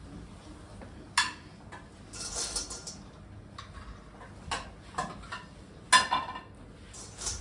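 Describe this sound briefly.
A serving utensil clinking against a stainless steel bowl as food is dished out onto plates.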